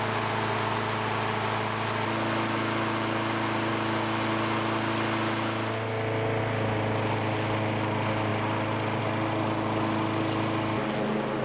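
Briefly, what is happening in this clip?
Walk-behind lawn mower's small single-cylinder engine running smoothly and steadily on a 50-50 gasoline-diesel fuel mix while cutting grass.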